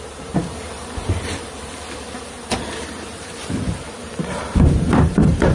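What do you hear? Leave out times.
Africanized honeybees buzzing from a disturbed colony opened up inside a wall, with scattered taps and scraping from comb being cut away.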